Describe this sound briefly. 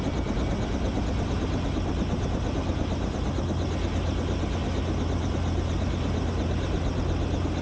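Robinson R44 Raven II helicopter running steadily on the ground after landing, a constant engine and rotor hum heard from inside the cockpit.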